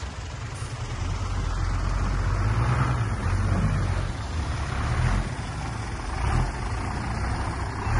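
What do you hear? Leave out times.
Bulldozer's diesel engine running under load.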